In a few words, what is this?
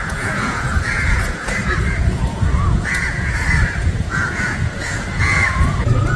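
bird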